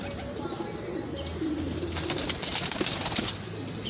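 Domestic pigeons cooing in a loft, with a run of wing flaps and scuffling clicks about two to three and a half seconds in as the birds move in the cage.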